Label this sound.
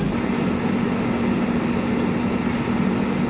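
engine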